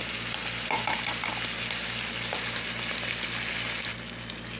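Pork pieces and onions sizzling in a frying pan, with frequent small pops and crackles as barbecue sauce goes in; the sizzle goes quieter about four seconds in.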